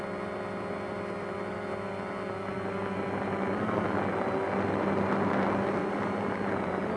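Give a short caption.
DJI Phantom quadcopter's motors and propellers whining steadily, recorded from the drone itself.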